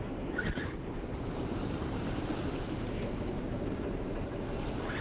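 Heavy rushing water in the fast current below a dam with its spill gates open, a steady roar, with wind buffeting the microphone. A single short click comes under a second in.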